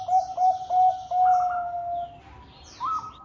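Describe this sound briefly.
Bangkok-bred zebra doves (perkutut) cooing in long runs of rapid, soft staccato notes, phrase after phrase with only short pauses, with brief higher chirps mixed in.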